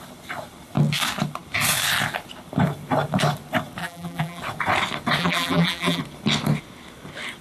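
Rubber spatula stirring and scraping thickening custard in an enamel saucepan: irregular scrapes and soft clicks against the pot, with a longer swishing scrape about one and a half seconds in.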